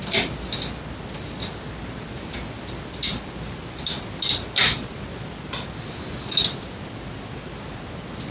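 Irregular sharp metallic clicks and taps from a hand tool working at an electric mountain bike's crank arm, about ten in all, the loudest near the middle.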